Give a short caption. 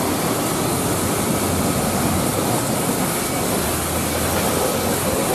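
High-pressure water jet from a pressure-washer lance spraying against heavy truck tyres and steel wheel rims: a steady, loud hiss of water.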